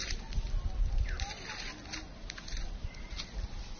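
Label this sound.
footsteps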